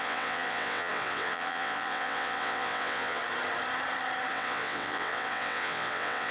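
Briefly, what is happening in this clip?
Wood lathe running while a hand turning chisel cuts into a spinning wooden sofa-leg blank: a steady motor hum under a continuous scraping hiss of steel on wood. The pitch of the cut wavers as the tool moves along the work.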